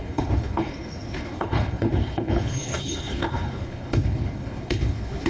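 Heavy butcher's knife chopping goat meat down onto a thick wooden chopping block: about ten sharp knocks at an uneven pace, roughly one or two a second.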